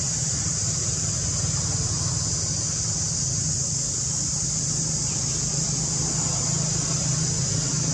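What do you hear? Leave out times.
Steady outdoor background: a constant low rumble like distant vehicle traffic under an unbroken high-pitched hiss.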